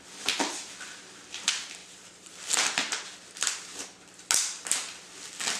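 Bubble wrap crinkling and rustling in a string of short, irregular bursts as wrapped parts are handled and pulled out of a cardboard box.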